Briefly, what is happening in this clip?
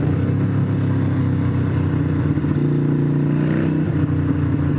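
2017 Harley-Davidson Iron 883 Sportster's air-cooled V-twin, Stage 1 tuned with Vance & Hines Short Shots exhaust, running under way.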